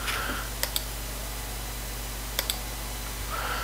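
A few sharp computer mouse clicks over near-silent room tone: a quick pair about a second in and another pair a little past the middle.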